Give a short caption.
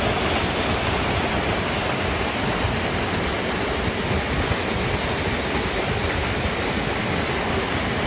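Small waterfall on a mountain stream pouring over rock: a steady, even rush of falling water.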